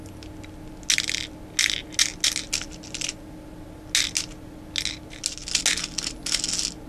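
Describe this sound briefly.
Steel BBs being poured from a plastic speedloader into the magazine of a 1911-style BB pistol: irregular sharp metallic clicks and short rattles.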